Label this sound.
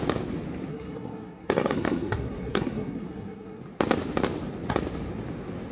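fireworks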